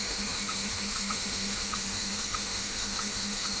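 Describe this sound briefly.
Sealion 30cc four-cylinder overhead-cam model engine being turned over by the lathe through a belt for running in: a steady mechanical whirr with a fast, even ticking over the hum of the lathe motor.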